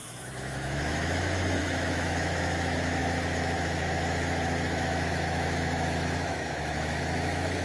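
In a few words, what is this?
diesel engine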